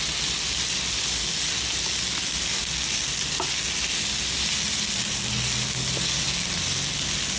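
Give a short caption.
Pieces of marinated chicken breast sizzling steadily as they fry in oil in a pan. A few light clicks of the spatula against the pan as the pieces are stirred.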